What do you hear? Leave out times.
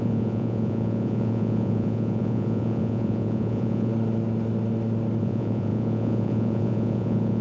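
Steady drone inside the cabin of a Pilatus PC-12 in flight, from its single turboprop engine and propeller: a loud, even low hum with several steady tones, unchanging throughout.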